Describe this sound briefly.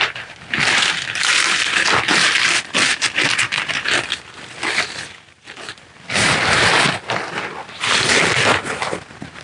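Tent fabric rustling and crinkling in irregular bursts as the inner tent is handled and hooked onto the flysheet of a Berghaus Cheviot 2 tent.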